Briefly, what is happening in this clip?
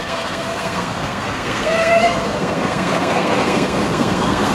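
Triple-headed steam train: two steam-whistle blasts.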